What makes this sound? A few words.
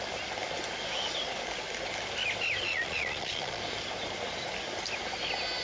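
bird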